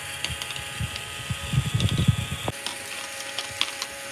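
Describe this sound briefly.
Lego GBC ball elevator running: a Lego motor turning its gear train gives a steady whine, with irregular plastic clicks and clacks as the small balls are lifted and drop through the module.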